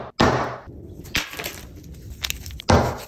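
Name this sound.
mortar and pestle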